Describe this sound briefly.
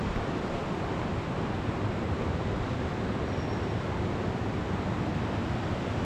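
Forest stream babbling and rushing over rocks and small cascades, a steady wash of water.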